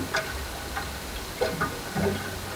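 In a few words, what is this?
water lapping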